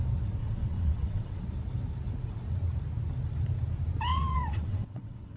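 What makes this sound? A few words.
kitten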